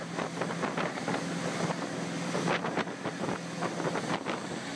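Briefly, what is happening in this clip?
Motorboat engine running at speed while towing an inflatable ride, its drone shifting in pitch a couple of times as the throttle changes. Water spray hisses and slaps throughout.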